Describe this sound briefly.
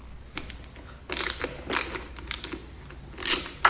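Wrench working the 12 mm bolt on an aftermarket MRD muffler's mounting bracket: metallic clicking and scraping in several short spells.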